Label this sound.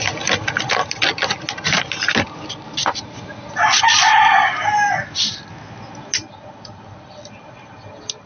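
rooster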